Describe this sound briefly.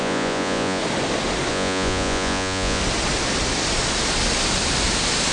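Rumbling rush of water from a waterfall and the rocky creek below it.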